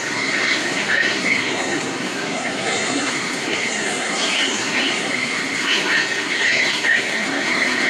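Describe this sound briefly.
A chorus of wild birds calling over a steady background hiss.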